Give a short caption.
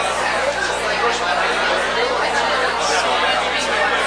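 Crowd of party guests talking at once: a steady babble of overlapping conversations with no single clear voice.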